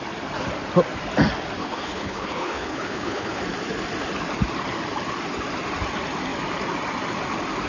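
Spring water welling out of the ground and rushing steadily over rocks in a small shallow stream, with two short thumps a little over half a second in.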